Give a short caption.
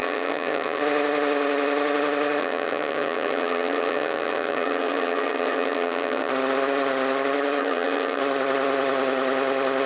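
Chicago Electric 18-volt cordless 1/2-inch hammer drill running continuously for nearly half a minute, driving a masonry bit under heavy pressure.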